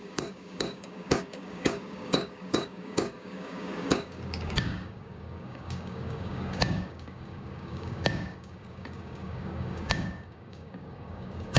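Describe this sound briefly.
Hammer blows on red-hot iron on an anvil during hand forging.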